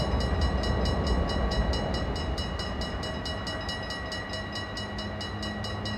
Rivierenbuurt-Zuid, The Hague, The Netherlands - train and bells
train crossing with warning bell. MS recording
Zuid-Holland, Nederland, European Union, February 2013